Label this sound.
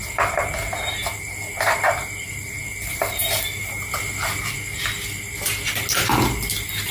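paddle wheel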